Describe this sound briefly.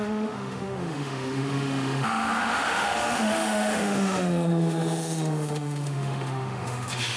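Bilcross race car's engine running hard, its pitch climbing and dropping again and again as it accelerates and lifts off, with tyre squeal and skidding mixed in.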